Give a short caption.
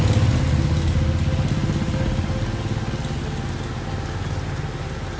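Steady rain falling on a street.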